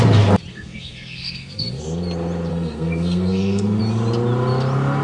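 Toyota 4AGE twin-cam four-cylinder in a Lotus Europa, driving toward the listener, its engine note climbing slowly in pitch after a brief dip about three seconds in. It comes after a loud noise that cuts off abruptly within the first second. Birds chirp faintly.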